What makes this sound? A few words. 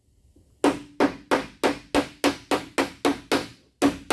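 hammer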